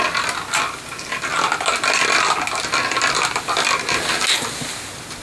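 Light plastic clattering and clicks from a clear plastic hamster ball rolling with a mouse inside it across a stone-tile floor, with one sharper click about four and a half seconds in.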